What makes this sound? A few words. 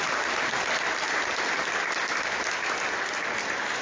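applause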